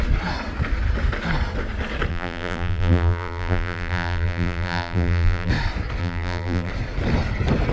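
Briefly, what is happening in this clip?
Downhill mountain bike ridden fast over a dry dirt and gravel trail: steady wind rush on the microphone, with tyre noise and constant small knocks and rattles from the bike over the rough ground.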